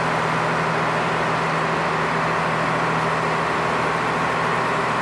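Ferry's engine running steadily: an even drone with a constant low hum that does not change in pitch or level.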